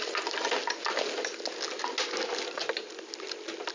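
Handling noise: scattered light clicks and taps, several a second, over a faint steady hum. The clicks fade toward the end.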